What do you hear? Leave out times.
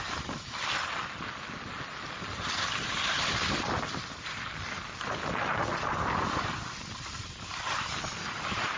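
Skis sliding and scraping over packed, groomed snow through a run of turns.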